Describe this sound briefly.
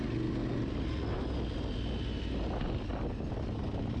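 Adventure motorcycle engine running under way on a gravel track, with tyre and wind noise.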